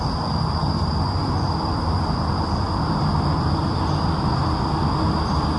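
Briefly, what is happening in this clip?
Insects calling in one steady, unbroken high-pitched drone, over a low background rumble.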